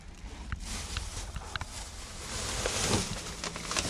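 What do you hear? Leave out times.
Plastic trash bags rustling and crinkling as they are handled and shifted inside a metal dumpster, in uneven bursts with a few sharp knocks.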